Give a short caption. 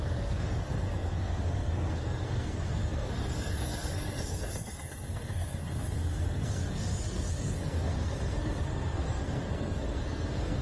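Intermodal freight cars, double-stacked container well cars and trailer flatcars, rolling past: a loud, steady rumble and clatter of steel wheels on rail.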